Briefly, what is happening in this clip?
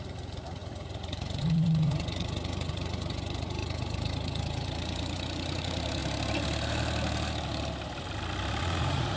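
Fiat-built New Holland 480S tractor's diesel engine idling steadily.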